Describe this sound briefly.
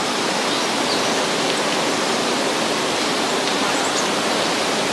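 Steady outdoor nature ambience: an even, unbroken rushing hiss with a few faint, short high chirps scattered through it.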